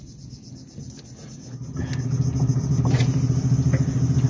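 Outrigger fishing boat's engine starting up about two seconds in and settling into a steady, fast-pulsing low hum that grows a little louder.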